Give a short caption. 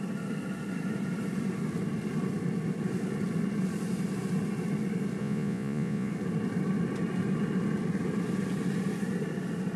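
Rec Tec Mini pellet grill running at full heat with its lid open: a steady low rush from its fan and fire pot.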